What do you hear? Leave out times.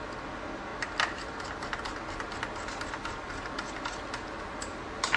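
Steady background hum with scattered light clicks and taps of small tools.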